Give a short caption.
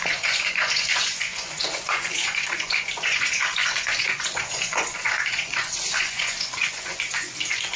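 Cornstarch-coated cream dory fish fillets frying in hot oil in a pan: a steady sizzle with dense crackling and popping.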